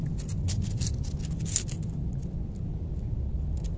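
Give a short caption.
Dry leaves and gravel rustling and crunching in irregular short bursts as a cat moves and rolls on them, over a steady low rumble.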